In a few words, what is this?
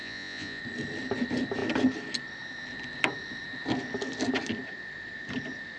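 frog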